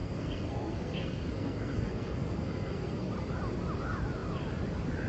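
Outdoor ambience: steady low background noise and a faint high hum, with scattered short high chirps and falling squeaks, several together about one and a half seconds in and again near the end.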